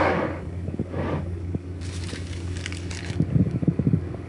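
Plastic food packaging crinkling and rustling as it is handled, in short spells, followed by a few light knocks and taps on a countertop.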